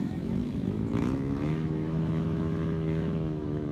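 Dirt bike engines revving high while bogged in deep mud, the pitch rising and falling through the first second or so, then one engine holding a steady high rev.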